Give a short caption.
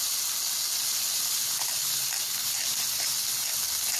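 Delicata squash slices, tomato wedges and garlic sizzling in oil in an electric skillet, a steady high hiss.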